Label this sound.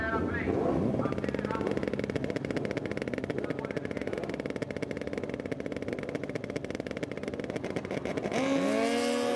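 motorcycle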